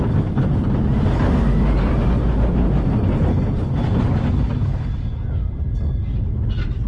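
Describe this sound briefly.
Vekoma Roller Skater junior coaster train running on its steel track: a steady low rumble of wheels.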